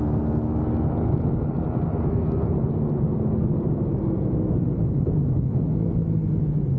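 Sport motorcycle engine running steadily at road speed, picked up by a camera mounted on the bike along with wind and road noise. Its pitch drops near the end as the bike eases off.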